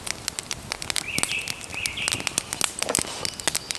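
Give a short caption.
Wood fire crackling, with frequent sharp pops throughout, while small birds chirp and sing.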